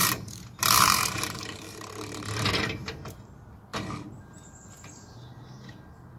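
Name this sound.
ratchet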